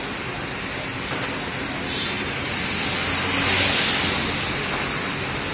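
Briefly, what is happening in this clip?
Roadside traffic noise.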